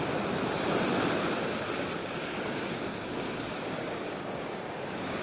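Ocean surf surging and washing over a rock shelf: a steady rush of white water.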